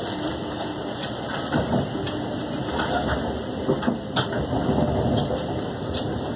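Running noise of a Class 350 electric multiple unit heard from inside the carriage: a steady low rumble of the train in motion, with a few sharp knocks along the way.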